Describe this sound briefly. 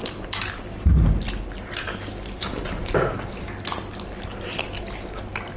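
Chewing and gnawing of people eating pork leg curry by hand.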